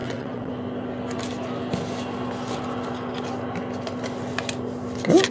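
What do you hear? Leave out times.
Trading cards being handled and sorted by hand: faint clicks and light slides of card stock, over a steady low hum.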